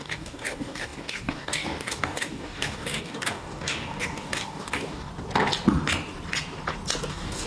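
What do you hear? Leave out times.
Two people eating braised chicken at close range: wet chewing and lip-smacking, many quick clicks and smacks in a row, with chopsticks and dishes clinking now and then.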